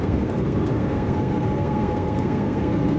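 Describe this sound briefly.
Boeing 787-8 airliner's jet engines running steadily: an even low rumble with a constant whine held at one pitch.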